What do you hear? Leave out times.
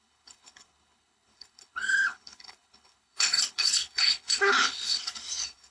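Macaw chick being spoon-fed.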